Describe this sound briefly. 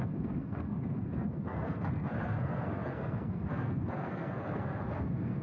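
Strong wind buffeting the microphone.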